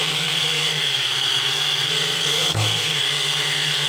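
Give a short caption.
FPV quadcopter's brushless motors and propellers whining.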